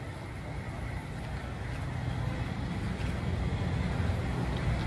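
Semi-truck's diesel engine idling, a low rumble that grows louder.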